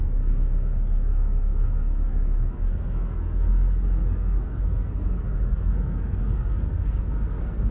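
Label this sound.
engine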